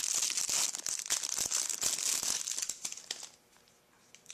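Clear plastic wrapping crinkling as a handheld radio is unwrapped from it, with many sharp crackles. It stops about three and a half seconds in, leaving a few faint clicks of handling.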